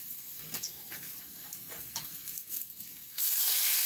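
A few light clicks, then about three and a half seconds in a loud sizzle starts abruptly: food frying in hot oil in a pan.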